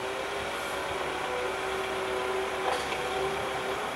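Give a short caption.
Rail-going excavator travelling slowly along the track: its engine running with a steady whine that drifts slightly in pitch.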